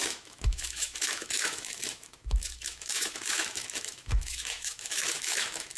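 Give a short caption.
Trading-card pack wrappers crinkling and rustling as they are handled, in an irregular crackly run.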